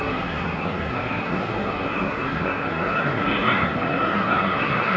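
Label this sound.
jet engine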